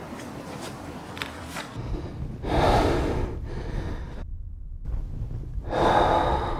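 A man breathing heavily in distress: two loud gasping breaths about three seconds apart.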